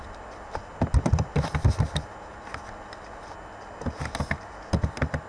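Computer keyboard keys being typed in two quick runs of clicks, one about a second in and another about four seconds in, as a password is entered.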